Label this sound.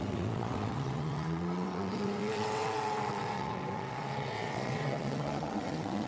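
race car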